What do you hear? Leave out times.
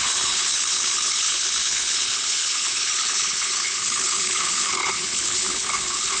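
2x72 belt grinder running.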